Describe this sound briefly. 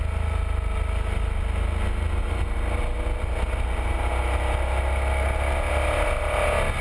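BMW R1200RT boxer-twin engine running under way.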